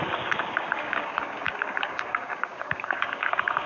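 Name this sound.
electric dirt bike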